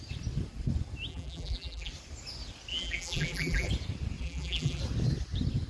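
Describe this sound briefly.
Songbirds singing in dense shrubbery.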